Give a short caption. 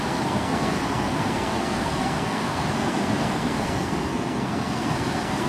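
River rapids.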